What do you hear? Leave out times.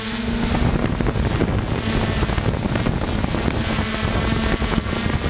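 DJI F550 hexacopter's electric motors and propellers buzzing in flight, the pitch wavering up and down as the throttle changes.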